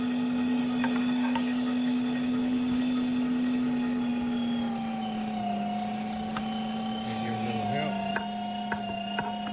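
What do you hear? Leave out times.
LEM Mighty Bite electric meat grinder running steadily while grinding deer meat.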